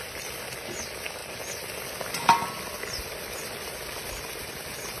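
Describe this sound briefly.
Rice cooking in red palm oil and water in a metal pot, sizzling steadily.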